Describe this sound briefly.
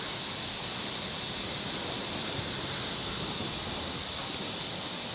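Steady outdoor background hiss from an open grass field, an even high-pitched wash with no distinct events in it.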